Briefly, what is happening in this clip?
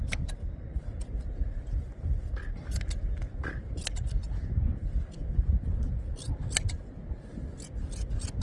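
Hand blade shears snipping through a sheep's fleece: a steady run of sharp, irregular clicks as the blades close on the wool.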